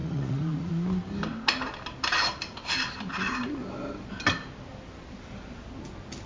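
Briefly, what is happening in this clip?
Steel bolts clinking and rattling against aluminium mill rails as they are handled and set in place, a series of separate sharp clinks scattered irregularly.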